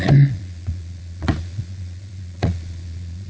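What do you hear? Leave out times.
A few isolated sharp clicks of a computer mouse.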